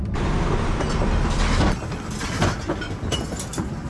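Loud rolling road rumble and rattling inside a caravan towed at speed, with short clatters of loose fittings and contents shaking.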